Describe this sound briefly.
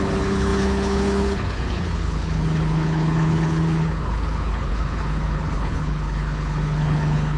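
1993 BMW E36 325i's M50B25 2.5-litre straight-six, fitted with aftermarket headers and exhaust, heard from inside the cabin under way. Its pitch climbs.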